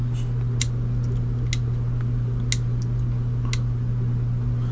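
A steady low hum with faint, sharp ticks evenly spaced about once a second, four in a row, and a few softer ticks between them.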